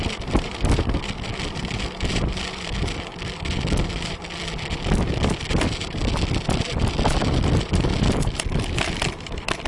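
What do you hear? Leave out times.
Bicycle ride heard from a bike-mounted camera: wind buffeting the microphone over the rumble and rattle of the tyres and frame, with many small knocks from bumps.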